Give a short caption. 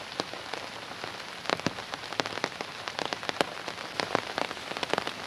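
Steady rain falling.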